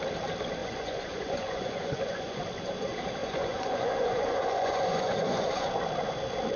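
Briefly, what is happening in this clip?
Scuba breathing heard underwater: a steady rush of regulator exhaust bubbles.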